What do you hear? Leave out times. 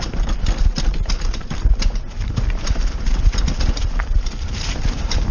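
Fat-tired bike rolling over a bumpy unpaved dirt trail: frequent irregular rattles and knocks from the bike over bumps, over a constant low rumble of tyre and wind noise.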